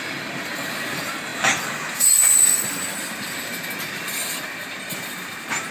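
Freight train tank cars rolling slowly over a level crossing, their steel wheels rumbling on the rails with occasional clacks. About two seconds in comes a short, loud, high-pitched wheel squeal.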